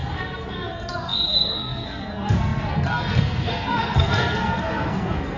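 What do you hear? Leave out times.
Volleyball being played in a gymnasium: repeated sharp ball hits and thuds echo through the hall, with players and spectators shouting in bursts.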